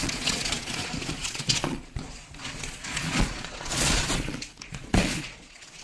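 Packaging crinkling and rustling, with a few sharp knocks, as the juicer mixer grinder is lifted out of its box.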